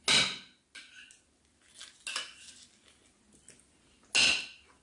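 Tableware clinking and clattering: two sharp knocks about four seconds apart, with a few softer clinks between them.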